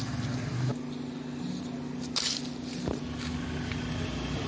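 Split firewood being laid into an iron ring stove, with a few knocks of wood on wood about two and a half and three seconds in, over a steady low hum.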